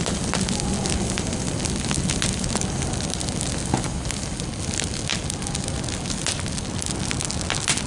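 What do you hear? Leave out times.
Wood fire crackling in a fireplace.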